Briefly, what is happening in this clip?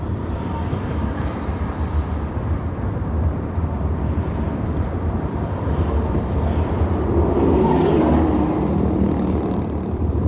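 Car driving, heard from inside the cabin.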